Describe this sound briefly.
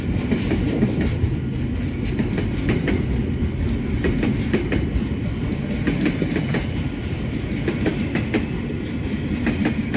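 Freight train of container and tank-container wagons rolling past over a level crossing, the wheels clicking over rail joints and crossing frogs.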